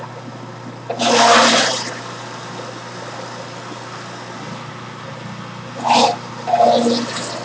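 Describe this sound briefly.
Electric juicer's motor running with a steady hum while produce is fed into the chute. Loud grinding surges as pieces are crushed.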